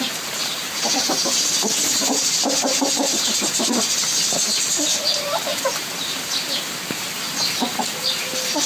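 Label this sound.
chicken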